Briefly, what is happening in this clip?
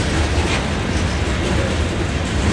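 Freight train's covered hopper cars rolling past at steady speed: a continuous low rumble with wheels clacking and knocking over the rail joints and crossing.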